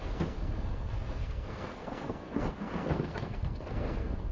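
Wind buffeting the microphone aboard a small sailboat under sail, a heavy, fluttering low rumble, with water washing against the hull.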